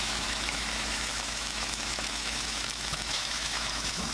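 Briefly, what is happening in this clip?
Striped bass fillets frying in hot olive oil in a pan.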